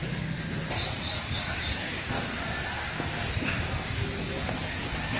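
Small birds chirping: a quick run of four or five high chirps about a second in, then a few fainter single calls.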